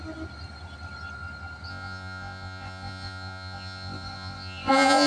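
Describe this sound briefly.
Korean-built NLC diesel locomotive running with a low, steady pulsing engine hum.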